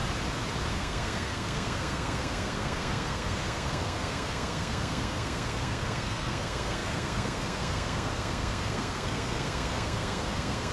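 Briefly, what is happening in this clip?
Steady rushing of a creek and small waterfalls tumbling through a rock gorge.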